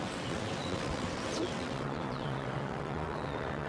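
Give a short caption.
Outdoor ambience: birds chirping in short, scattered calls over a steady low hum.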